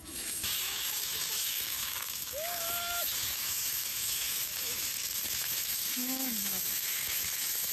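Thick steak sizzling on a grill grate over a wood fire: a loud, steady hiss that cuts in about half a second in.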